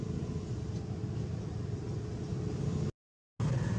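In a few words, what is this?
noise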